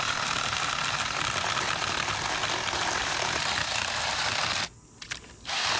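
Battery-powered 6-inch mini chainsaw cutting into hard old cedar, running steadily, then cutting out abruptly about five seconds in and starting again under a second later. The stop comes from the blade getting in a bind in the cut.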